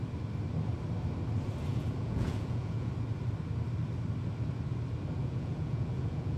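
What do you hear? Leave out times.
Cummins ISL9 inline-six diesel engine of a 2012 NABI 40-foot transit bus, heard from inside the bus.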